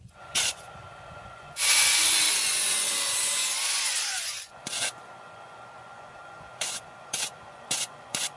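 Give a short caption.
Angle grinder with a grinding disc dressing welds on steel square tubing.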